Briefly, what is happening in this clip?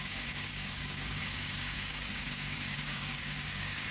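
A woman exhaling a long, steady 'sss' hiss through her teeth: the lung sound of the Qigong Six Healing Sounds breathing exercise.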